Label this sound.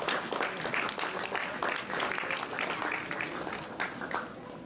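applause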